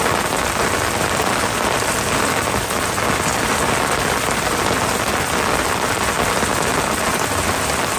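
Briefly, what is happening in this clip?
Heavy rain falling steadily on a wooden roof, a dense, even patter that does not let up.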